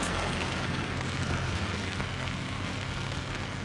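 Steady rain falling on an open umbrella overhead and on wet paving.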